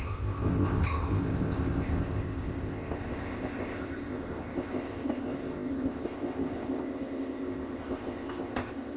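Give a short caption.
Amtrak passenger train passing at speed.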